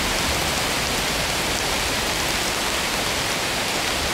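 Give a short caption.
Carbonated sharbat fizzing in a tall glass: a steady soft hiss with a few faint scattered pops of bursting bubbles.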